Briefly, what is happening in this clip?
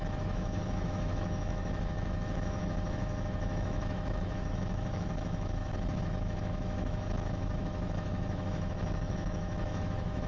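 Helicopter engine and rotor noise heard from inside the cabin: a loud, steady drone with several constant whining tones over a low rumble.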